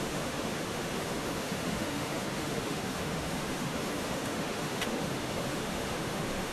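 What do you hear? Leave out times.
Steady rush of a river flowing over rocks.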